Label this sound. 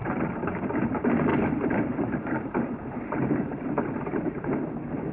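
grass rustling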